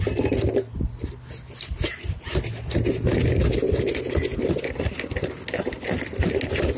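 Knife cutting through a Mayan cichlid along its backbone and ribs, with irregular crunching and scraping clicks.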